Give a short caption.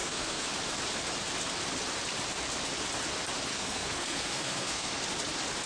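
Heavy rain falling steadily: a dense, even hiss of drops with fine scattered ticks.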